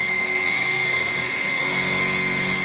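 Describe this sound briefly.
Small milling machine running with a steady high-pitched whine while an end mill machines a brass lathe cross-slide nut.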